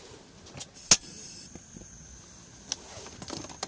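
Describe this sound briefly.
Metal clunks of a stainless pressure cooker's lid being closed and locked onto the pot on a portable gas stove.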